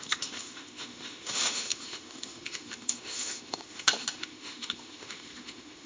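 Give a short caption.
A porcelain soup spoon and chopsticks clinking and scraping against a ceramic bowl of noodle soup, with scattered light clinks.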